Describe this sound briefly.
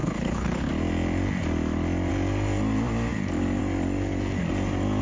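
Kawasaki KX250F's single-cylinder four-stroke motocross engine under hard riding, its pitch rising and falling again and again as the throttle is opened and shut.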